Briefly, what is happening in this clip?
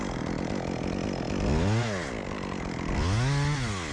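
Chainsaw running at high revs while cutting into a pine trunk.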